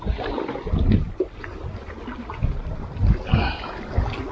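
Water lapping against the side of a small inflatable boat, with irregular low knocks and bumps against the hull.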